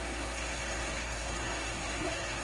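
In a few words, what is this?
car engine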